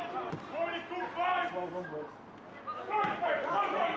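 A football being kicked during play: a sharp thud about half a second in and another about three seconds in, among players' shouts on the pitch.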